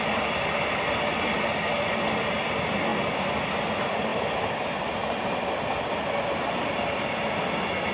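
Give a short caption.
A freight train of empty container flat wagons rolling past, with a steady rattle and clatter of wheels on rail.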